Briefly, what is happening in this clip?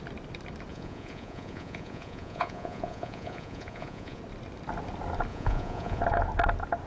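Underwater water noise.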